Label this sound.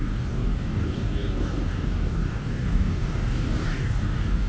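traffic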